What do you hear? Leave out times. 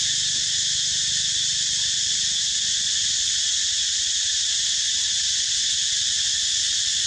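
Steady, loud insect chorus, a high buzzing drone with no pauses.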